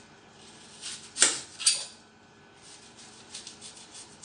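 Kitchen knife cutting a green apple held in the hand, with a loud sharp knock about one and a half seconds in and a smaller one just after, followed by a few faint ticks.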